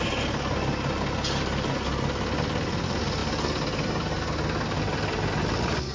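Toy tractor running as it drives off: a steady engine-like running sound that cuts off near the end.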